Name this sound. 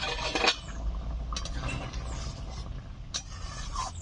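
spatula stirring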